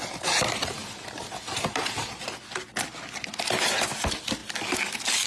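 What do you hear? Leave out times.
Hands opening a cardboard blaster box of trading cards: crinkling plastic wrap, rustling, and sharp rips and snaps of the cardboard as the box is torn open and the packs are pulled out.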